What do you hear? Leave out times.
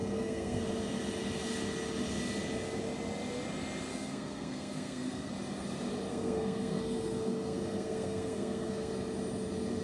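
Twin jet engines of an easyJet Airbus A320neo-family airliner running at low power on the runway, a steady whine over a low hum.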